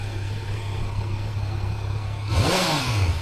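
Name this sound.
motorcycle engine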